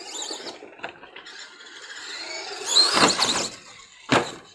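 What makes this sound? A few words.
RC truck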